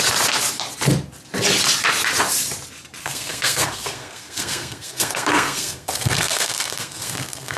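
Paper sheets and plastic anti-static parts bags rustling and crinkling as they are handled, in irregular bursts that die away near the end.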